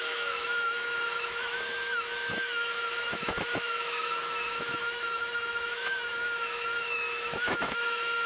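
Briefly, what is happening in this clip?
Electric random orbital sander sanding the face of a reclaimed barn-wood beam corbel, a steady motor whine that wavers in pitch as the pad is pressed and moved over the wood.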